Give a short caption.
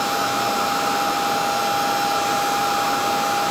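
Ranger craft heat gun running steadily, blowing hot air to cure a piece of Quick Cure Clay: an even rushing hiss with a constant whine.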